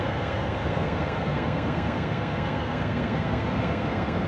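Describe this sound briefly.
Steady, loud rumble of running engines and machinery, unbroken throughout, with faint constant hum tones riding on it.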